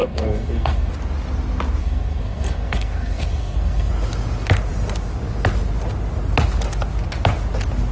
Sound effects > Natural elements and explosions
Koa walking on stone1
floor, stone, walking